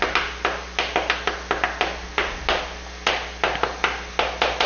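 Chalk writing on a chalkboard: a run of short, sharp taps several times a second as letters are stroked out by hand.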